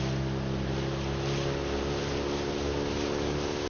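Dinghy outboard motor running steadily under way, with water rushing past the hull and wind on the microphone. The sound cuts off abruptly just before the end.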